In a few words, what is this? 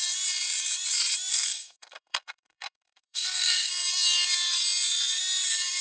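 jigsaw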